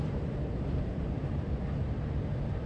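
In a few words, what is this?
escalator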